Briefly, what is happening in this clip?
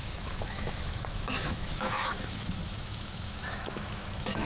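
Potatoes, onions and bacon sizzling in a hot cast iron skillet, a steady hiss, with scattered light clicks and taps of metal tongs and utensils as food is served.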